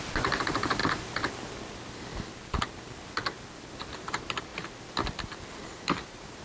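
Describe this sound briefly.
Computer keyboard typing.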